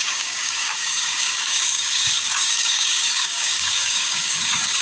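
Sliced onions sizzling in oil in a steel pan, a steady frying hiss with a few short sharp ticks.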